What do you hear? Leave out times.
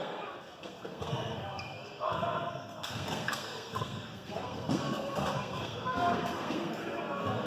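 Badminton doubles rally: racket strikes on the shuttlecock and shoe thuds on the wooden court, echoing in a large gym hall, over indistinct voices.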